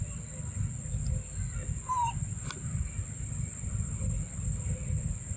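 Forest ambience with a low rumble and a thin, steady high-pitched whine. A short call sounds about two seconds in and again at the end, and a single sharp click comes about two and a half seconds in.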